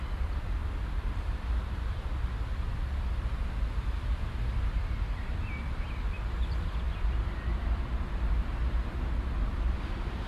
cologne, ubiering, strassenbahnwendehammer
soundmap: cologne/ nrw
wendehammer der strassenbahnen, verkehr der rheinuferstrasse, passanten
project: social ambiences/ listen to the people - in & outdoor nearfield recordings